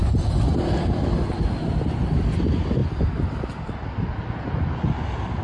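Wind buffeting the microphone outdoors: an uneven low rumble that rises and falls throughout.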